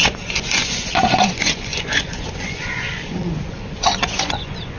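A hilsa fish being cut on a curved boti blade: irregular sharp clicks, scrapes and metallic clinks as the blade goes through the fish, loudest about a second in, with another cluster near the end.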